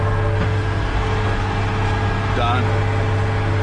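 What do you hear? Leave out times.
Caterpillar D10T bulldozer's V12 diesel engine working under load, heard from inside the cab: a steady low drone that sags briefly a few times as the load changes.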